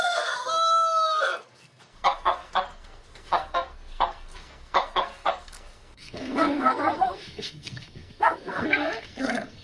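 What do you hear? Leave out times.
A run of animal sounds.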